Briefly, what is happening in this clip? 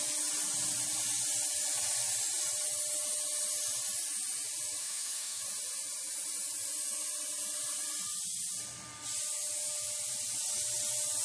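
CNC router cutting grooves in pink foam insulation board.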